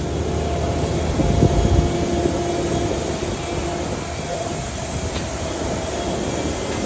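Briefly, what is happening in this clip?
Steady mechanical drone of engines running on an airport apron.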